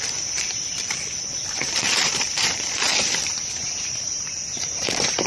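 Insects buzzing steadily at one high pitch, with crackling rustles of dry leaf litter about one and a half to two and a half seconds in and a sharp snap about four and a half seconds in.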